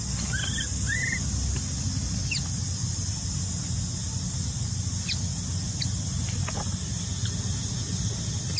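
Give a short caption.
Infant macaque stuck under a rock giving short, high squealing cries of distress in small clusters with long pauses between, over a steady high hiss.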